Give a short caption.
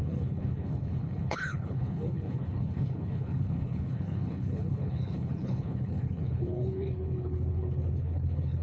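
Steady low drone of engine and road noise inside a moving vehicle at highway speed.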